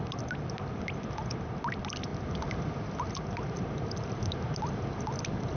Royal National Park, NSW, Australia - Water drops near the edge of a coastal cliff
Recorded with an Olympus LS-5.
Royal National Park NSW, Australia, 5 July